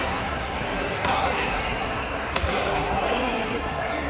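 Sharp racket-on-shuttlecock clicks, one about a second in and another past two and a half seconds, over a steady murmur of voices and court noise in a large, echoing sports hall.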